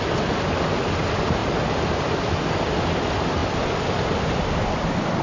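A mountain stream in a partly frozen valley, its water rushing steadily and evenly over the rocks.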